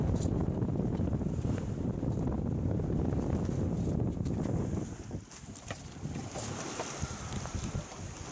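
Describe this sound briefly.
Strong wind buffeting the microphone aboard a small sailboat in a 20–22 knot breeze.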